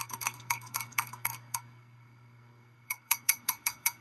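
Wire whisk clicking against a bowl while pudding is whisked: scattered taps in the first two seconds, then a quick, even run of clicks, about six a second, near the end.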